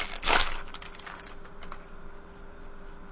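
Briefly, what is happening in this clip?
Foil wrapper of a 2013 Bowman Jumbo baseball card pack being torn open and crinkled.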